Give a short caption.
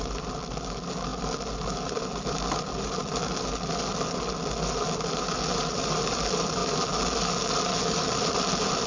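Steady rolling rumble and hum of a bicycle ride on asphalt, picked up by a camera mounted under the handlebars, with a few short sharp ticks.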